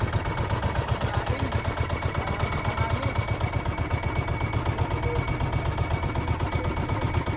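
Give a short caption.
Small outrigger fishing boat's engine running steadily under way, with a fast, even thumping beat.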